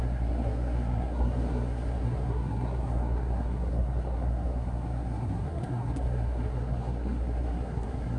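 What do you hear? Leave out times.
Low, steady rumble of a car carrier ship's engine and propeller as it leaves the pier, with water churning in its propeller wash.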